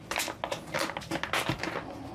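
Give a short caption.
Hands kneading and pressing rye dough on a floured wooden cutting board: soft rubbing and scraping.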